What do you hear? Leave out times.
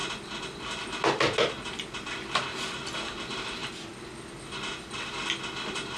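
Cardboard sweet box of Jelly Babies being handled and tipped.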